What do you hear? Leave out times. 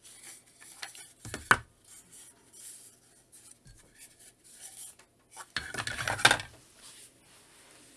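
Hard plastic panels knocked and shifted on a table a couple of times.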